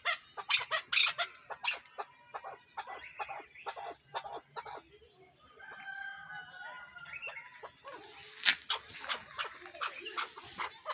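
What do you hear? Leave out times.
Chukar partridge calling.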